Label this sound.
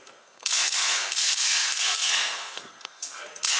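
gel blaster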